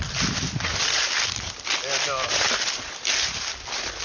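Footsteps crunching through dry fallen leaves at a steady walking pace, with a brief voice sound about two seconds in.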